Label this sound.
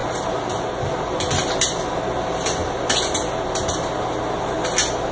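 dog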